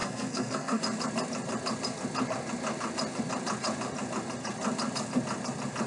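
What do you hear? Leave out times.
Cumulative compound DC motor running with no load at about 1,750 RPM on 120 volts: a steady hum with a fast, even ticking running through it.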